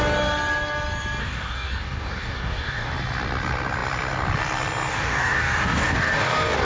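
Kraken electric RC helicopter flying aerobatic passes: rotor rush and a high motor-and-rotor whine, loud as it passes close at the start, fading as it flies far off, then swelling again to a second close pass about six and a half seconds in.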